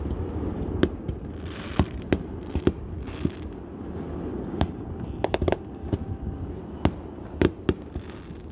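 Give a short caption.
Fireworks display: aerial shells bursting in quick, irregular succession, with many sharp bangs, some in close clusters, and short stretches of crackling between them.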